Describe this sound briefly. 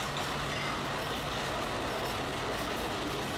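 Alishan Forest Railway train running, heard from inside a carriage.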